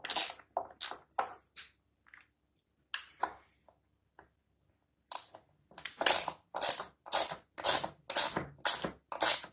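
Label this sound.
ratchet wrench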